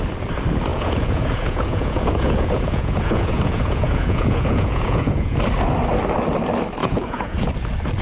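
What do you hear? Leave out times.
Wind buffeting the microphone: a loud, steady rushing that is heaviest in the low end.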